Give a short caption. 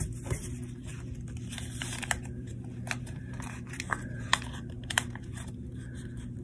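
A sheet of paper being folded and creased by hand: scattered rustles and crinkles.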